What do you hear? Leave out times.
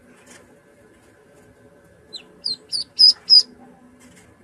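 Ducklings peeping.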